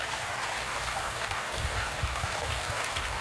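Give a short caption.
Water in a home aquarium trickling and bubbling steadily, with many small pops and an uneven low rumble underneath.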